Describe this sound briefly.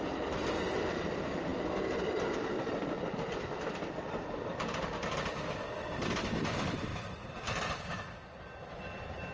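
Amtrak Silver Star passenger train rolling past at close range, a steady rumble and rattle of wheels on rail.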